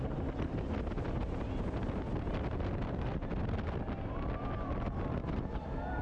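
Wind buffeting the microphone over the steady noise of a Shotover jetboat running on the river.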